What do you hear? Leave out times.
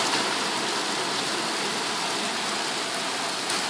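Heavy rain falling steadily in a thunderstorm, a constant hiss through an open window, with a few faint ticks of nearby drops.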